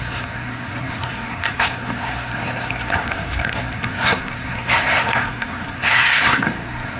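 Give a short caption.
Cardboard packaging being handled and opened by hand: scattered taps, rubs and light scuffs of card.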